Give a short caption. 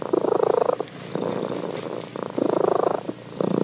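Domestic calico cat purring steadily while asleep.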